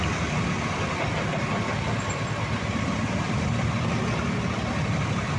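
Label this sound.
bus engine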